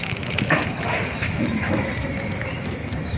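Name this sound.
ambience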